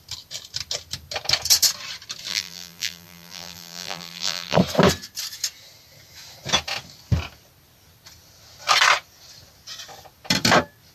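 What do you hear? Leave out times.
Scattered clicks, taps and rustles of hand work on a thin clear lexan (polycarbonate) sheet and a small plastic model-truck cab, with quiet gaps between. A few sharper knocks stand out.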